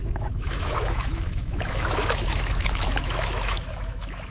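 Shallow seawater sloshing and splashing, with irregular small splashes over a steady low rumble.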